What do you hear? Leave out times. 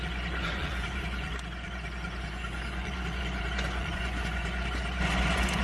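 Diesel locomotive engine idling just after starting up, a steady low drone.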